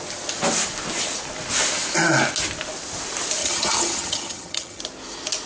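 Plastic clicks and taps of hands working an umbrella holder's clamp and screw knob onto a golf trolley handle, with one louder, short handling noise about two seconds in.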